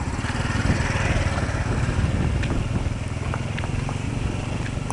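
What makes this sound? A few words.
horse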